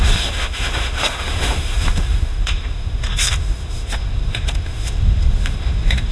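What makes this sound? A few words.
metal poles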